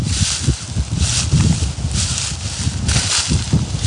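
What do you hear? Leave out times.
Footsteps through dry, harvested rice straw and stubble, with several irregular rustling, crunching strokes over a low, uneven rumble.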